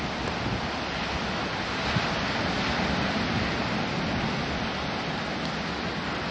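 Steady noise of breaking surf mixed with wind buffeting the microphone, with a couple of brief faint knocks.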